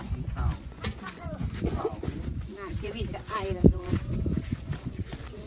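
Several people talking and calling out to one another in short stretches, with a single sharp thump about three and a half seconds in.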